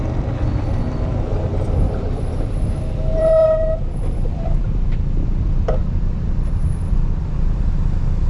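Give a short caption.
Steady low rumble of wind and road noise from riding a Talaria Sting R MX4 electric dirt bike in traffic.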